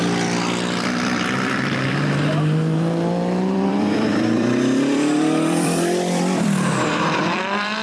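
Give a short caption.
Drift cars' engines revving hard up and down with tires skidding and squealing on asphalt, several cars running together.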